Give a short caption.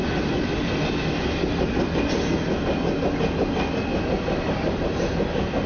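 Freight train in motion, heard from aboard an intermodal well car: a steady, loud rumble and rattle of steel wheels running on rail, with occasional faint clicks.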